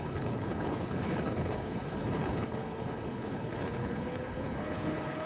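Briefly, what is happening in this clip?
Volantex Ranger 757-3 RC plane's 3715 brushless outrunner motor and 1060 propeller droning in flight, with heavy wind rush on the onboard microphone.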